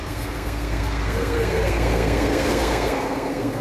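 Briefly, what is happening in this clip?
Motor vehicle engine running steadily.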